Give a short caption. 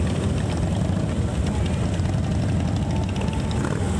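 Several Harley-Davidson V-twin motorcycles idling and creeping past at low speed, a dense, steady low exhaust rumble.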